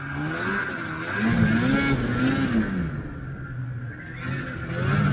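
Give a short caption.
Old Ski-Doo Formula Z snowmobile's two-stroke engine running under load through deep powder, its pitch rising and falling again and again as the throttle is worked.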